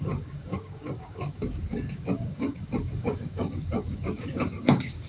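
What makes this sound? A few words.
scissors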